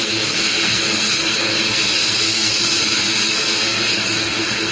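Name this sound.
hot air station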